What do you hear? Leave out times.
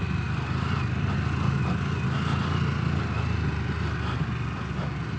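Harley-Davidson Pan America's 1250 V-twin running steadily and faintly as the motorcycle rides along a dirt trail, with no rise or fall in pitch.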